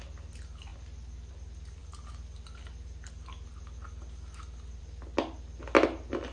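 Close-miked crunching of a hard, dry bar: faint small chewing clicks, then a sharp bite about five and a half seconds in followed by several loud crunching chews.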